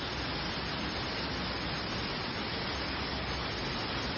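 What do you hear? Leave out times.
Cedar Falls waterfall pouring into its plunge pool: a steady, even rush of falling water that does not change.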